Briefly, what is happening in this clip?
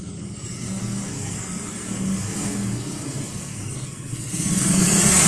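Motorcycle engine running steadily.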